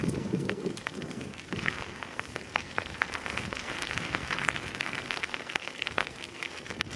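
Footsteps crunching on a gravel path, a crackly hiss with many irregular sharp clicks.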